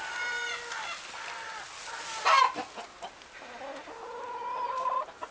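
Chicken calling: a run of short clucks, one loud sharp cry a little before two and a half seconds in, then a longer drawn-out call that stops abruptly about five seconds in.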